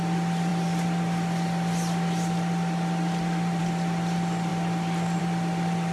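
Electric air blower of an inflatable water slide running with a steady hum.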